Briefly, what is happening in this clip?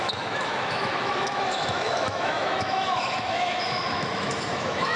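Basketball dribbled and bouncing on a hardwood gym floor, amid a steady mix of shouting players and spectators that echoes around the large hall.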